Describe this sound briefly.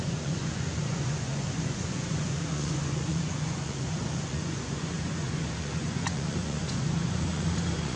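Steady low rumble of engine or traffic noise with a constant hum.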